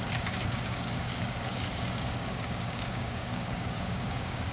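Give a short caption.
Salmon fillets sizzling in melted butter in a frying pan.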